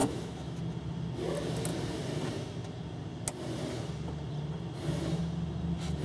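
Steady low hum of a vehicle engine idling, with two sharp clicks, one just after the start and one about three seconds in.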